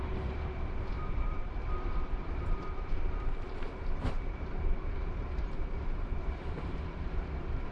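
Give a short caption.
A vehicle driving, a steady low rumble of engine and road noise.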